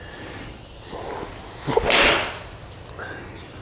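A toe-weighted Edel 54° wedge strikes a golf ball off a hitting mat about two seconds in: a sharp crack of contact followed by a brief hiss.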